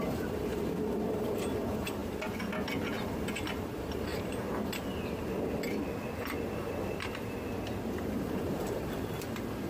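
Light metallic clicks and taps, about a dozen at irregular intervals, from a tool working against a Mazda 3's front brake caliper while the caliper piston is being pushed back in to make room for new pads.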